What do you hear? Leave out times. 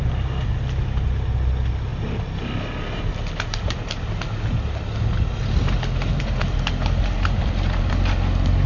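Sherp amphibious ATV's diesel engine running under load as it drives through a snowy ditch and turns around.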